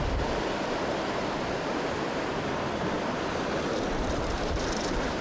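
Steady rushing of a river's flowing water, with some wind on the microphone.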